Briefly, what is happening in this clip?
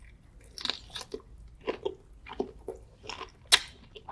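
Close-miked chewing of a garlic-butter prawn.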